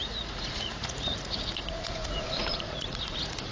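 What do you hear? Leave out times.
Water splashing and sloshing as hands are rinsed in a pan of water.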